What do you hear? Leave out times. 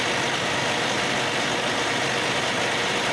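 Cummins ISX15 inline-six diesel truck engine idling steadily, heard close to the engine, with a steady hum.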